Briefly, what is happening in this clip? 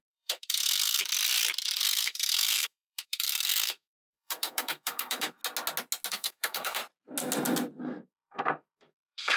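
Small magnetic balls clicking as strips and clusters of them snap onto each other: single sharp clicks, with several stretches of dense rapid rattling clicks.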